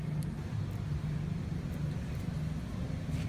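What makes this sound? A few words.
monkey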